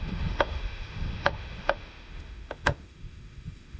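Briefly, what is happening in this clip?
Knife chopping on a wooden board.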